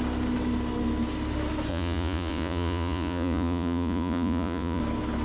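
Concrete pump truck running steadily during the pour, a constant engine drone with a steady hum.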